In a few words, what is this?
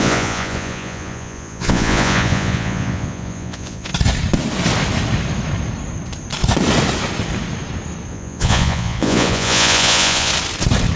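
fireworks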